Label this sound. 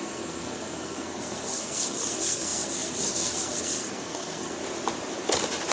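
hands rubbing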